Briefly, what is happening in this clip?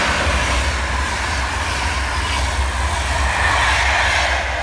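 Electric-locomotive-hauled passenger train with České dráhy coaches passing at speed over a railway bridge.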